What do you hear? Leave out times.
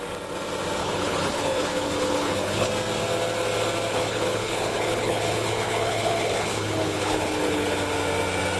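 Ponsse forestry harvester running at work, a steady diesel engine with whining tones that drift up and down in pitch as the crane and harvester head are moved.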